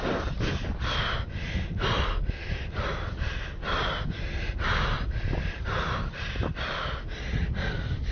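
A man panting hard, about two breaths a second, out of breath from fighting a big fish, over a steady low rumble of wind on the microphone.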